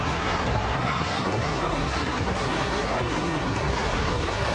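Airliner passing low overhead on its landing approach: a loud, steady engine rush and rumble.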